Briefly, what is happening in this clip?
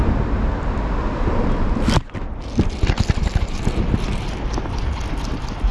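Wind buffeting the camera microphone.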